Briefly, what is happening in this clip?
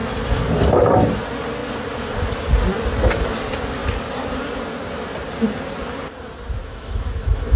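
Honeybees buzzing around their hives in a steady hum.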